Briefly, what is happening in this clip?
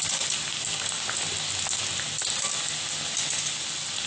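Pastel pastries filled with rice vermicelli and vegetables deep-frying in hot oil in a wok: a steady sizzle with frequent sharp pops and crackles.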